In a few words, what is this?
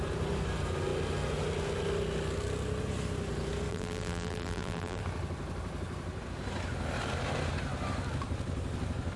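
ATV engine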